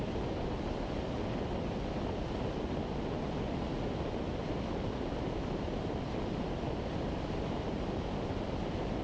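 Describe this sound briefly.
Steady rush of airflow over a wing-mounted action camera on a Schweizer 2-33 glider in flight, with wind buffeting the microphone. It is a loud, even, low roar with no engine note.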